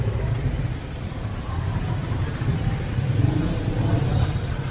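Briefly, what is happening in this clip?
Street traffic.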